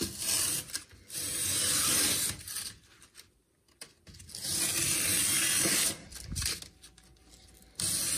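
An OLFA 25mm snap-off utility knife blade slicing through corrugated cardboard in several long strokes, each a rasping drag of about a second and a half with short pauses between.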